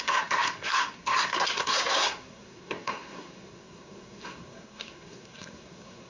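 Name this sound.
spoon stirring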